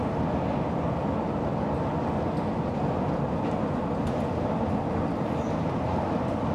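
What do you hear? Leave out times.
Long escalator running, a loud steady rumble with a few faint clicks.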